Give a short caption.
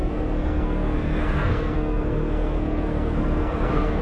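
Car engine and tyre noise heard from inside the car as it climbs a mountain road: a steady low hum and rumble.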